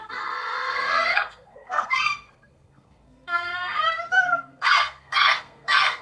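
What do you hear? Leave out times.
Chickens calling.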